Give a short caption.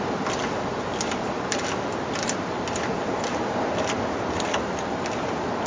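Thread tap turned by hand in a tap wrench, cutting through a caliper bolt hole in a cast axle housing: faint, irregular metallic clicks and ticks.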